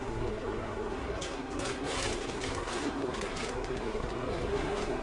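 Steady machine hum with a low rumble, under a run of crisp paper rustles and clicks from about one and a half seconds in, as porchetta is cut and wrapped in paper at the counter.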